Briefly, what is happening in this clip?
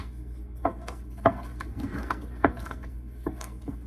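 Wooden spoon stirring thick, cheesy sauce in a large stainless steel stockpot, with irregular clicks and knocks as the spoon hits the pot's sides and bottom, over a steady low hum.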